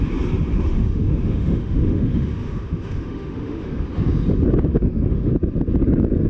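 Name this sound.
wind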